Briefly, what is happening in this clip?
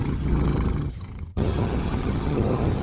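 Cat purring close and loud, with brief breaks between breaths.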